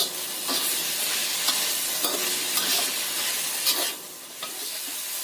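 Sauce-coated chicken sizzling in a hot wok while a spatula stirs and scrapes it round, its strokes giving frequent short scrapes and clacks over the frying hiss. The sizzle dips for a moment about four seconds in, then comes back louder.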